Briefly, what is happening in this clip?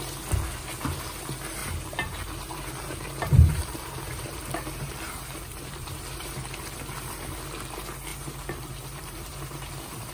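Chicken tikka karahi masala sizzling as it is fried down (bhuna) in an aluminium karahi while a wooden spoon stirs it, with a few sharp knocks of the spoon against the pan.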